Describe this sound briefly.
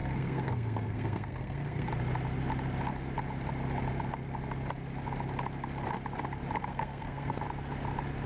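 Off-road vehicle engine running steadily as it drives along a gravel trail.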